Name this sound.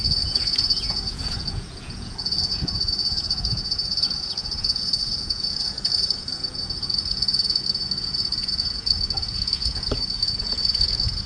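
insect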